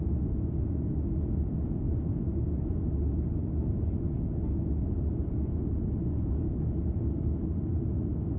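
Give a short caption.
Steady cabin noise of a Boeing 737 MAX 8 in descent: the even, low rush of its CFM LEAP-1B engines and airflow past the fuselage, heard from a seat by the wing.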